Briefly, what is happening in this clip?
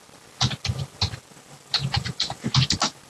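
Typing on a computer keyboard.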